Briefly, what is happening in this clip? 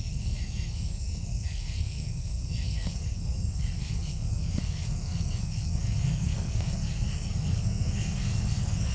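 Crickets or other night insects chirping in a steady, regular rhythm with high steady trills, over a low steady rumble.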